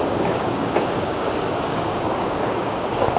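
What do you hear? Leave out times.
Steady rush of a flowing stream, an even hiss of water with a few faint small ticks.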